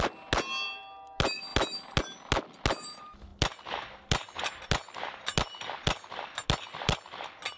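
Dan Wesson DWX pistol fired in rapid strings, several shots a second, with steel plate targets clanging and ringing on hits.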